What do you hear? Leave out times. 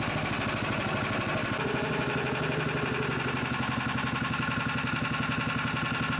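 Small single-cylinder petrol engine of a motorised snow tow idling steadily and evenly.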